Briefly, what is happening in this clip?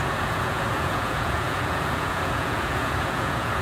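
Steady, even rushing noise that does not change.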